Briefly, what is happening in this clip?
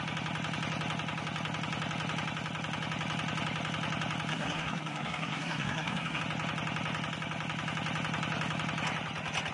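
Two-wheel walking tractor's single-cylinder diesel engine running steadily under load as it ploughs wet soil, with a fast, even beat.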